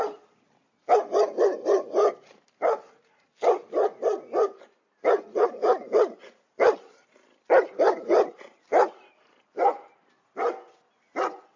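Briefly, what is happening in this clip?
A dog barking repeatedly in quick runs of several barks, with short pauses between the runs.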